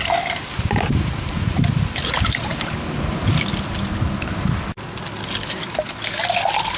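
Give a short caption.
Liquid pouring, splashing and dribbling out of opened aluminium drink cans, between sharp clicks and scrapes of a knife blade cutting into the can tops.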